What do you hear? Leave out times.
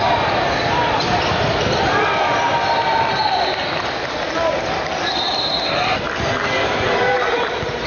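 Live basketball game in a gym: many voices chattering and calling out, a basketball bouncing on the hardwood floor, and several short high squeaks of sneakers on the court.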